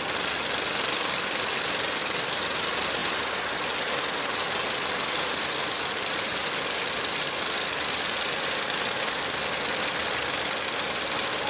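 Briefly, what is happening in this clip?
Diesel engines of several wooden fishing boats running steadily with a knocking chug as they push out through rough water, over a constant rush of water and wind.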